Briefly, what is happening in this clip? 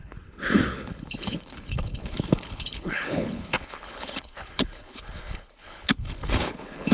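Ice axes struck into firm snow and crampons kicked into the slope during a winter climb: repeated sharp crunching strikes and scrapes.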